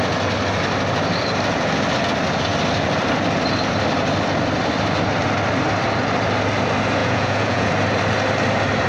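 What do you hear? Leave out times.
Standard combine harvester running while it cuts paddy, its engine and threshing machinery making a steady, loud running noise with a low hum underneath.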